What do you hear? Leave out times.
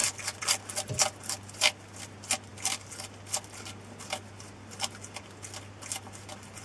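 Bearded dragon chewing a dubia roach.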